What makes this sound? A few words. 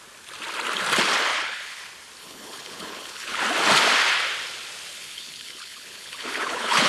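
ocean waves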